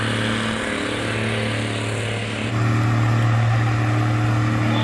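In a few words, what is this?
truck engine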